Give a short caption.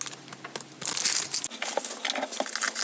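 Plastic bags and bubble wrap crinkling and rustling as packages are handled and pulled from a cardboard box, with some tearing and sharp crackles.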